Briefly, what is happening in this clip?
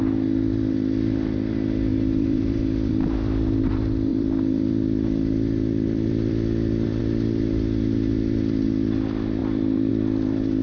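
Regulmoto Seven Medalist 150E pit bike's single-cylinder four-stroke engine running steadily at cruising speed while riding on gravel, with a few clattering knocks.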